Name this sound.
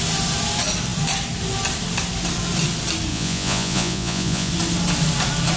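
griddle cooking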